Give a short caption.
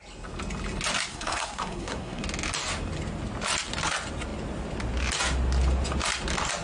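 Spring-powered airsoft rifle (an SVT-40 replica built on a Crosman M47) being fired over and over.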